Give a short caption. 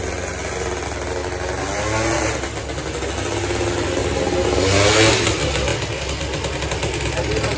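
Malossi-kitted 125cc two-stroke Yamaha BWS scooter engine with an expansion-chamber exhaust, running just after startup.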